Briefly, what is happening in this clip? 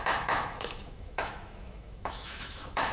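Chalk writing on a blackboard.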